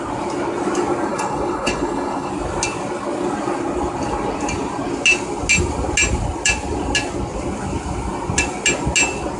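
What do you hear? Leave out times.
Blacksmith's hand hammer striking hot steel held in tongs on an anvil, in several bursts of blows, each with a bright metallic ring.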